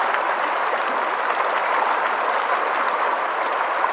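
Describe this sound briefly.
A shallow, rocky stream running over stones: a steady rushing babble of water with small splashes flicking through it.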